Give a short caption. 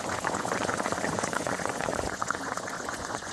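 Curry bubbling at the boil in a kadai over a wood fire.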